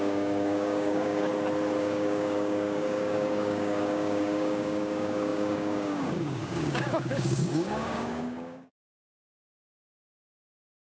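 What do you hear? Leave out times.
Jet ski engine running at a steady high pitch while underway.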